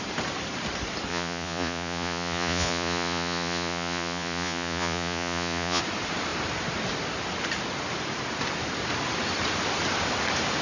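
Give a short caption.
Footsteps and light crunches on dirt and dry leaf litter, scattered and irregular, over a steady outdoor hiss that grows slightly louder.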